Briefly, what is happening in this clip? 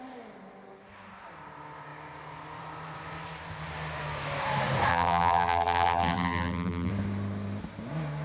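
Racing cars on a hillclimb, three in turn, each driven hard through a bend. The engines rev high, the pitch stepping up and down with gear changes, and tyres squeal briefly.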